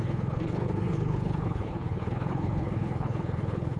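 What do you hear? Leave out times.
Single-cylinder engine of a Trailmaster Hurricane 200X mini bike running steadily while riding, its speed holding fairly even throughout.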